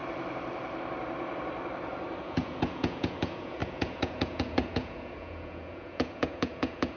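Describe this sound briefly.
Electric pump of a honey filtering setup running with a steady hum.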